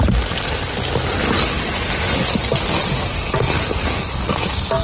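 Pieces of stew beef sizzling as they fry in a hot pot, a steady hiss with a few scattered knocks and crackles.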